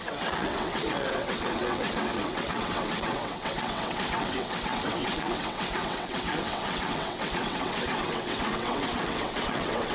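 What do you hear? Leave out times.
Ruston Proctor portable steam engine running, with steady steam hissing and a regular, even beat from its working stroke.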